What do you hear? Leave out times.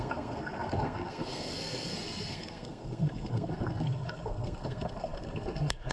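Scuba diver breathing through a regulator underwater.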